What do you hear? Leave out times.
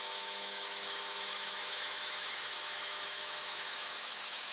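CNC vertical machining center milling a metal block with an end mill: a steady high-pitched spindle whine over a continuous cutting hiss.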